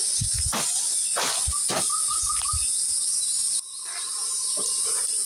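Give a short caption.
Forest insects buzzing steadily at high pitch.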